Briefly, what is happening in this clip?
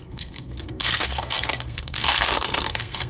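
A Magic.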